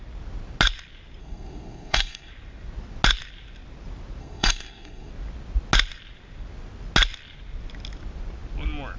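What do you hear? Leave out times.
Semi-automatic shots from an Aero M4 rifle fitted with a Gemtech Halo suppressor, firing M193 5.56 mm ball ammunition.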